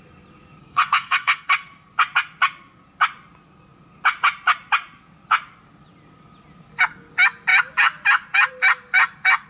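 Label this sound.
turkey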